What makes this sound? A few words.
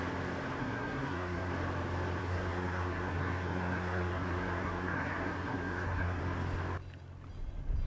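ship engine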